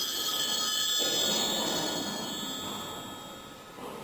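Hand-held altar bells rung at the elevation of the chalice during the consecration: a cluster of high, bright ringing tones fading away over a few seconds.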